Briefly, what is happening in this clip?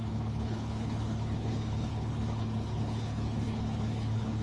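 Light aircraft's engine and propeller droning steadily at cruise, heard loud from inside the cabin, with a deep even hum and no change in pitch.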